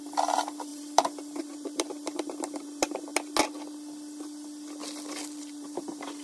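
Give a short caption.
Knife chopping kielbasa on a plastic cutting board: irregular sharp taps, a few louder knocks among them, over a steady low hum.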